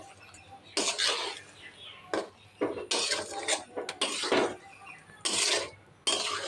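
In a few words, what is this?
spatula in pan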